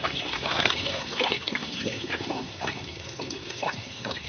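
Water trickling and gurgling, with a constant patter of small drip-like plinks and bubbling.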